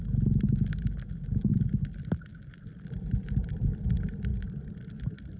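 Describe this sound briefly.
Water sloshing and gurgling, heard muffled through a camera held underwater: a low rumble that swells in irregular surges, with a few faint clicks.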